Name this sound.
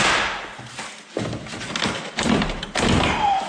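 angle grinder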